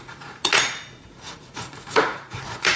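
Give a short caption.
A small kitchen knife slicing through a peeled raw potato held in the hand.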